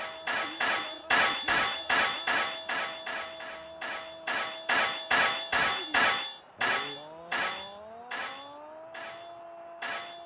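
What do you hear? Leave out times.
Knife point stabbing down onto a wooden tabletop over and over in the knife game.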